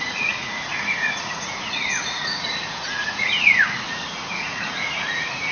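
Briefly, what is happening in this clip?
Several birds singing and chirping at once: a busy, unbroken mix of short whistled calls, trills and quick downward-sweeping notes.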